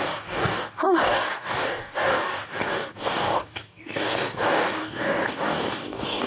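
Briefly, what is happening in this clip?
A person breathing hard and fast, panting in quick heavy breaths.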